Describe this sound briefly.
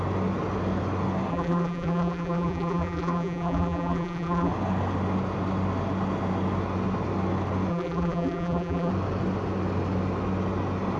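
Kubota DC70 rice combine harvester's diesel engine running steadily under load as the machine cuts and threshes rice, heard loud from the operator's seat: an unbroken low drone over dense machine noise.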